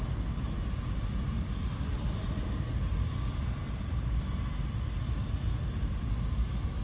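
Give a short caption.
R142 subway train running out of the station.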